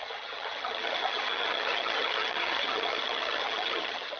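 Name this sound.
stream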